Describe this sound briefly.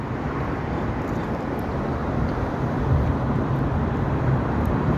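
Steady road traffic noise outdoors, a continuous low rumble.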